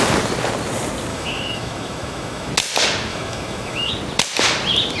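Two suppressed shots from a Kel-Tec P17 .22 LR pistol, sharp cracks about a second and a half apart, pretty quiet for gunfire.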